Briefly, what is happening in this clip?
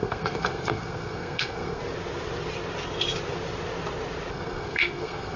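Scattered light clicks and taps from a plastic batter dispenser and waffle maker being handled while batter is poured onto the plates, over a steady low hum.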